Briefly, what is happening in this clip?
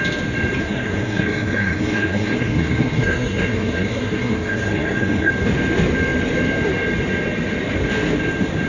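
Freight train's container wagons rolling past close by: a steady rumble of wheels on rail with occasional knocks, and a constant high ringing tone over it.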